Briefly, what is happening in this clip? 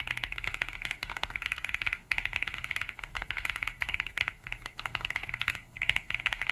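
Fast typing on a mechanical keyboard fitted with Aflion Thunder heavy tactile switches: a steady clatter of keystrokes.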